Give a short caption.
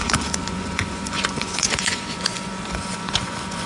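Plastic binder pages and card sleeves of a Pokémon card binder being handled and turned.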